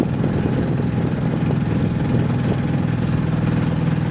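Boat engine idling steadily, with a fast, even low throb.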